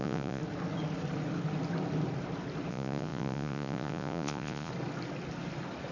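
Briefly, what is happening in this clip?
Steady trickle of running water from a backyard pond.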